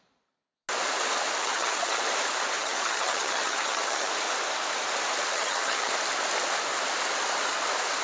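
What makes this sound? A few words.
stream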